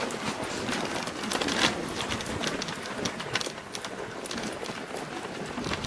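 Dog sled moving over snow: the patter of the running sled dogs' paws over a steady scraping hiss.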